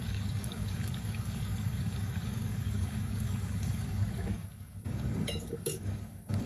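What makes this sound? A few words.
frying pan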